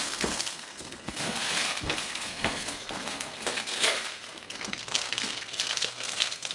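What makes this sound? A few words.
plastic wrapper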